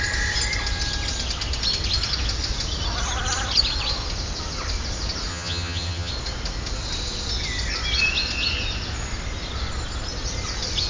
Early morning. 100 yards from the copse, facing west. Lots of birds, and lambs / poultry a long way off at Graston farm. My back was to the tent and you can hear my boy shifting on his air bed every now and then.
Recorded on a Tascam DR-40 with the built in mics set to wide.
5 June, 07:24